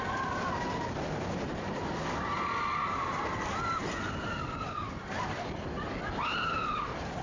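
Mine-train roller coaster running fast along its track: a loud, steady rumble of wheels and rushing air. Several high squeals rise and fall in pitch over it, about halfway through and twice near the end.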